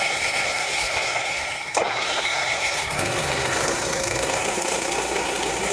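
RV's built-in generator cranking on its starter, with a click about two seconds in, then catching about three seconds in and running steadily. It is starting now that the main fuel tank is above the quarter-tank cutoff that stopped it earlier.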